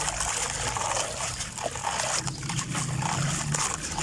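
A block of grainy sand crumbled by hand, dry grains pouring and hissing into a plastic bucket, with small ticks and a few sharper clicks of falling lumps.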